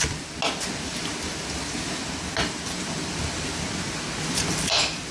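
Kitchen knife slicing onion and striking a wooden cutting board: about five sharp knocks, unevenly spaced, the loudest a little past four and a half seconds in.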